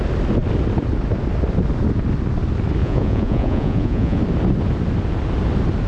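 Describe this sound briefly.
Steady wind noise on the microphone over the rush of the open sea and the boat's churning wake.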